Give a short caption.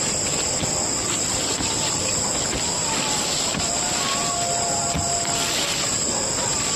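Steady high-pitched insect drone, with scattered faint clicks and a few brief swells of hissing noise.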